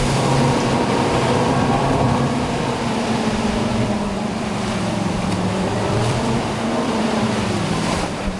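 Twin outboard motors running at speed, a steady engine tone over rushing water and wind from the hull and wake. The engine pitch sags slightly near the end.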